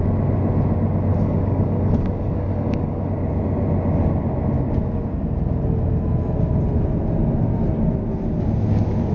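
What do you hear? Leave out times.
City bus driving along, heard from inside the passenger cabin.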